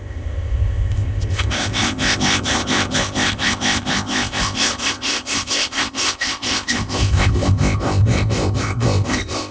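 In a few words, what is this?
hand saw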